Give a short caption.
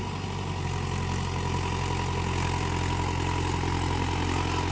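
Mahindra Yuvo 585 tractor's four-cylinder diesel engine running steadily under load as it drives a rotavator through wet paddy mud.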